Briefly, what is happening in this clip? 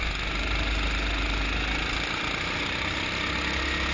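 Go-kart engine heard from on board the kart, its pitch rising and falling as it revs up and down through the corners, with a heavy low rumble throughout.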